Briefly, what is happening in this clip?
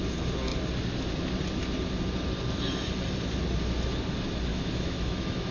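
Cabin noise of an Embraer 190 taxiing: its General Electric CF34 turbofans at idle give a steady low rumble with a thin steady whine, heard from inside the cabin.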